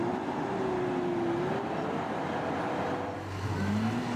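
Diesel dump truck, heavily loaded with timber and stuck in deep mud, with its engine revved hard under load as it tries to drive out. The revs climb sharply at the start, hold and climb again, then ease before a second shorter rev near the end.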